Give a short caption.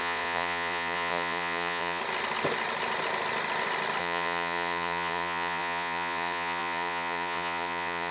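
An air compressor runs steadily with a whining hum.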